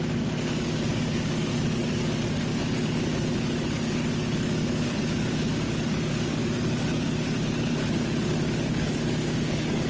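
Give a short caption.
Propeller seaplane's engine running steadily, heard inside the cabin: an even low drone with constant rushing air noise, unchanging throughout.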